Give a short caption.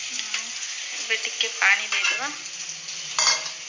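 Vegetables sizzling as they fry in a wok, with stirring.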